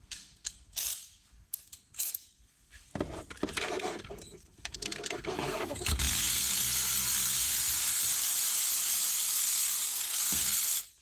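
Cordless electric ratchet backing out an 8 mm stud: after scattered clicks and rattles, it runs steadily for about five seconds and stops abruptly.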